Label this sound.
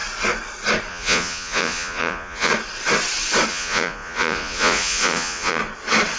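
steam locomotive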